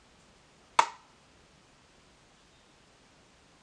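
A single sharp click or tap about a second in, dying away quickly, over quiet room tone.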